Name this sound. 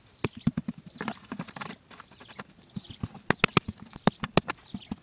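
hands on soil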